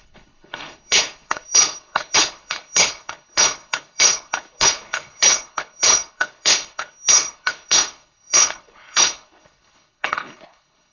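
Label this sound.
hammer on anvil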